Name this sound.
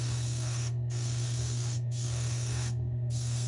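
airbrush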